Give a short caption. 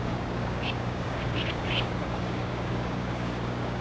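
Birds calling in scattered short notes, with a few warbling calls later on, over a steady hiss.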